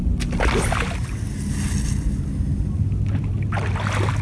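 A long cast with a Daiwa Seagate 35 conventional reel on a 9.5-foot rod: a sharp whoosh about a second in, then a hissing whir as the spool spins and line pays out, and a second swish near four seconds. The cast runs clean, without a backlash.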